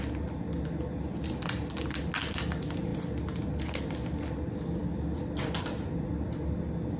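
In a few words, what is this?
card pack wrapper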